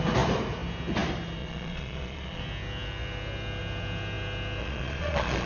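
BYD electric garbage truck humming steadily at a fixed pitch. A few short knocks and clatters come about a second in and again near the end.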